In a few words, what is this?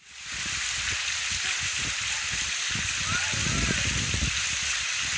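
fountain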